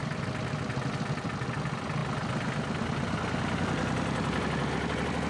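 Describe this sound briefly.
Vintage tractor engines working under load while pulling ploughs, heard in several successive shots.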